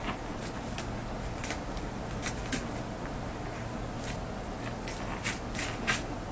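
Kittens' paws and claws scuffling and tapping on a plastic-backed pet pad: light, scratchy ticks and rustles, coming more often in the second half. Near the end comes one short, louder, low-pitched sound.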